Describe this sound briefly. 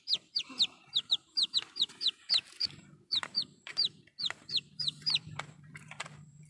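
A chicken chick peeping over and over.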